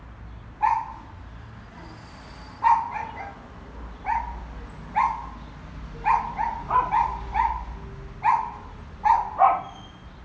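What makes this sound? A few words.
animal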